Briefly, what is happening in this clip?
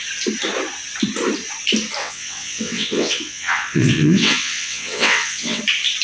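Wooden spoon stirring wet, blended bean batter for moi moi in a large bowl.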